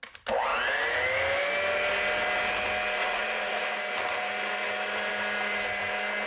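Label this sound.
hand mixer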